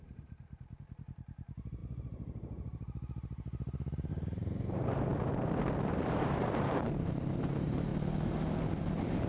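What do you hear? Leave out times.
2012 Kawasaki ER-6n's parallel-twin engine through a full Akrapovic exhaust with no dB killer, heard from a camera on the bike.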